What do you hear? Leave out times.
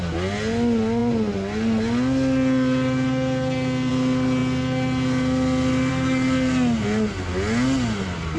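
Ski-Doo mountain snowmobile engine revving under load in deep powder as the sled is worked free and turned around from a stuck.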